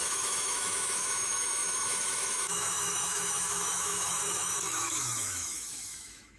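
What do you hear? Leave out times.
KitchenAid stand mixer whipping cream with its wire whisk.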